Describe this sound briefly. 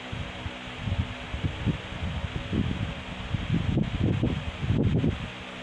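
Cabin noise inside a passenger e-jeep.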